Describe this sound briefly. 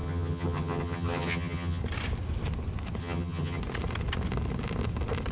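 Dry kindling of twigs, bark and leaves crackling with sparse small snaps as it catches fire from a burning stick in the firebox of a clay rocket stove, over a steady low rumble.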